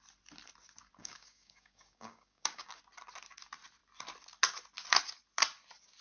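Cardboard door of a Kinder advent calendar being pushed in and torn open by hand, crackling and tearing in a series of sharp bursts that get louder near the end as it comes free and the plastic insert behind it crinkles.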